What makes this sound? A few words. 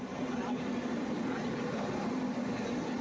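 train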